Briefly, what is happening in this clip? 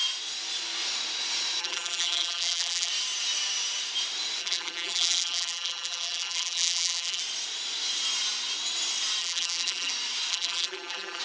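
Table saw ripping a sheet of plywood, the motor's pitch wavering as the blade is loaded.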